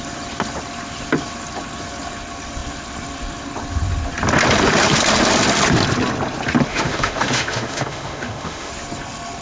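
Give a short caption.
Knocks and taps of gear being handled on a bass boat's deck over a steady faint hum.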